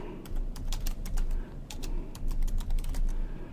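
Typing on a computer keyboard: a quick, uneven run of key clicks that starts about half a second in and lasts about three seconds.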